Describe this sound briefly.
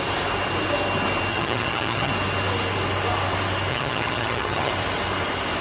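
Automatic ceramic-roller cleaning robot for a glass tempering furnace running, its cleaning head rubbing along the ceramic rollers with a steady scrubbing noise over a low motor hum and a thin, steady high whine.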